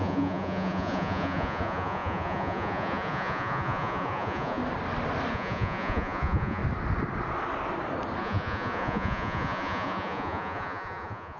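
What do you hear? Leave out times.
Scania R580's 16-litre V8 diesel truck pulling a trailer past.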